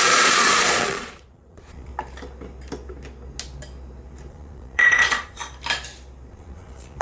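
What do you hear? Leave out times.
Small electric food processor running in three bursts.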